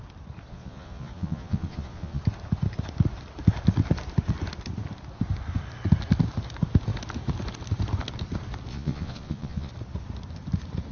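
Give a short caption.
A horse's hoofbeats on a soft sand arena surface as it is ridden around the school: a continuous run of dull thuds.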